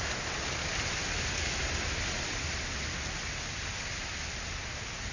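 Steady rushing hiss with a low rumble underneath, swelling slightly around the middle.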